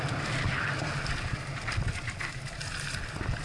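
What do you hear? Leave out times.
Mountain bike riding fast down dirt singletrack: tyres on dirt, wind rushing over the microphone, and the bike rattling over bumps.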